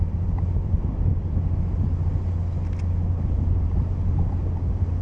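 Wind buffeting the microphone in a steady low rumble, over the wash of choppy water around a small boat's bow.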